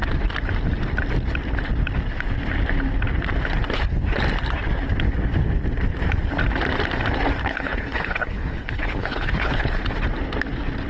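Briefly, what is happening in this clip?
Mountain bike riding fast down a dirt singletrack: a steady rush of wind and tyre rumble on the microphone, with frequent clicks and rattles from the bike over bumps.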